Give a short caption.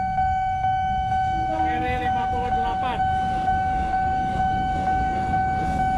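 Railway level-crossing warning alarm sounding a steady pulsing tone while an electric commuter train passes with a rising rumble of wheels on rails.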